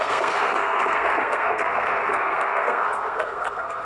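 Audience applauding: many hands clapping steadily, easing off slightly near the end.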